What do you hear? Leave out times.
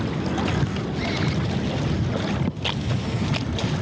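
Steady wind buffeting the camcorder microphone, with scattered short clicks from handling.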